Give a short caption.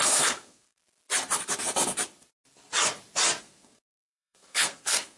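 Graphite pencil drawing on sketchbook paper.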